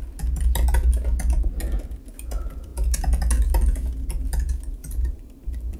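Typing on a laptop keyboard: a fast, irregular run of soft key clicks as a sentence is typed, with a few brief pauses.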